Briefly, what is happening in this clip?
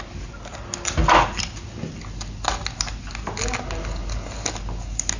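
Light crinkling of a clear plastic parts tray and scattered small clicks and taps from handling tiny screws and setting one on the tip of a small screwdriver.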